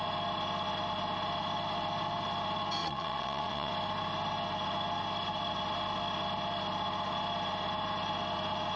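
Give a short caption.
Oliver-built farm tractor engine running steadily under load, pulling a plow through sod.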